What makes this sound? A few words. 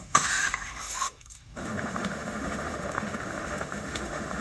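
boiling curry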